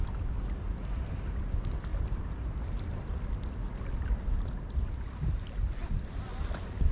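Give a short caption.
Wind buffeting the microphone: a steady, uneven low rumble.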